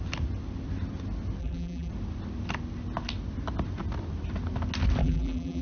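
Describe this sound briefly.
Irregular sharp taps and clicks of a Java sparrow pecking at and stepping about on cloth house slippers.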